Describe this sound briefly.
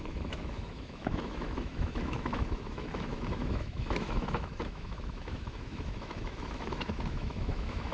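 Mountain bike descending a rough dirt trail: tyres rumbling over the ground, with a constant rattle of small knocks and clicks from the bike, and wind buffeting the chest-mounted action camera.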